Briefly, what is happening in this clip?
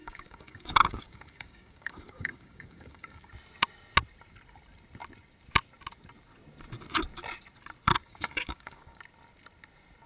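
Underwater sound heard through a GoPro's waterproof housing.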